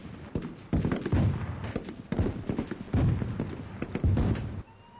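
Staged earthquake: a run of loud bangs and crashes over a low rumble, about eight big hits, that cuts off suddenly near the end. A faint rising, siren-like whistle starts just as it stops.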